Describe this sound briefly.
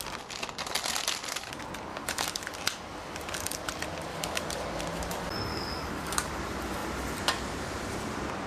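Plastic blister packaging crinkling and clicking as it is handled and opened.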